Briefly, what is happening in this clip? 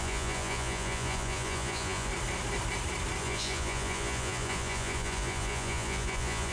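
Steady machine-like hum and hiss.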